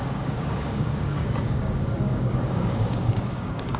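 Steady low road rumble of a moving car, heard from inside the cabin.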